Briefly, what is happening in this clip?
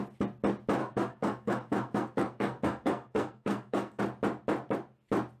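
Shoemaker's hammer tapping a taped leather back seam flat.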